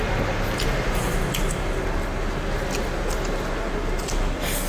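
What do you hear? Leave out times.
Fried noodles being slurped and chewed straight from the plate without hands, with scattered clicks and smacks from mouths at the food over a steady background hiss.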